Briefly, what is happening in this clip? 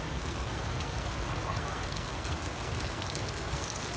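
Steady rain pouring onto tree foliage during a thunderstorm, an even hiss of drops on leaves.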